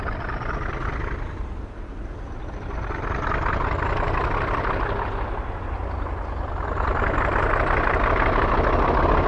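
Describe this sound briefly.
British Rail Class 40 diesel locomotive approaching under power, its English Electric 16-cylinder turbocharged engine growing louder.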